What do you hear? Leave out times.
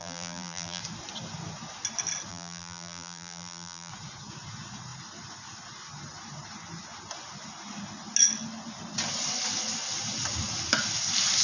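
Shredded ginger and chopped aromatics frying in hot oil in a stainless pan, stirred and scraped with a wooden spatula.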